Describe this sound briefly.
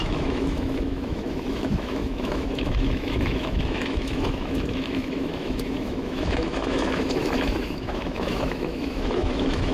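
Dartmoor Primal mountain bike ridden down a dirt singletrack: tyres rolling over the ground with the chain and frame rattling over roots and bumps, under a steady low hum.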